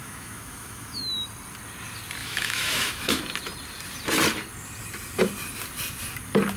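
A few short knocks and rustles of gear being handled on a wooden shooting bench, the sharpest near the end as a pair of earmuffs is taken off and set down.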